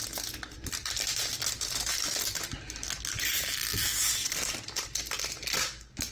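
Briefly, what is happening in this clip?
Foil wrapper of a Topps Chrome trading-card pack being torn open and crinkled by hand, a dense run of sharp crackles.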